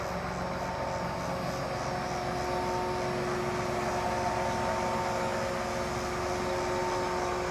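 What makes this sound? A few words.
tractor engine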